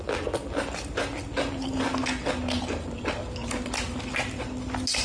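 Crisp crunching of a mouthful of raw red bell pepper being chewed close to the microphone: a steady run of small crackles, with one sharper click near the end.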